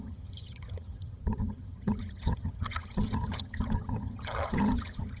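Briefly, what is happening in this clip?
Paddle strokes from an Advanced Elements AdvancedFrame inflatable kayak.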